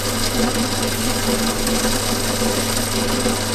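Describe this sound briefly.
Belt-driven workshop machine running steadily with an even motor hum, set to a higher speed on its pulleys.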